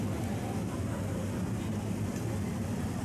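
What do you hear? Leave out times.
Steady low rumble of dirt late model race car engines running at the track, with crowd chatter from the grandstand over it.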